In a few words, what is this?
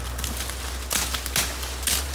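knocks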